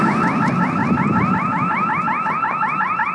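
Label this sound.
alarm siren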